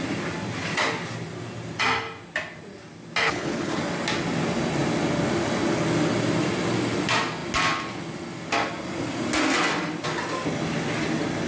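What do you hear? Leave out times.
A long metal ladle stirring thick meat curry in a large metal cooking pot (degh): scraping.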